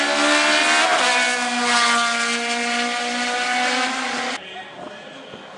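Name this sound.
race car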